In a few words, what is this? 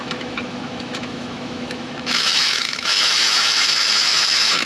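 electric ratchet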